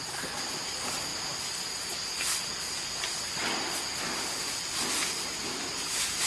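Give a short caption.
Insects in the surrounding forest, making a steady, faint, high-pitched drone.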